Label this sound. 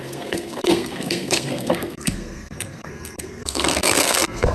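chips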